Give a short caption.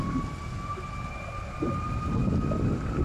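Jet engines of a distant Airbus A330-300 spooling up for takeoff: a thin whine that rises slowly in pitch over a steady low rumble.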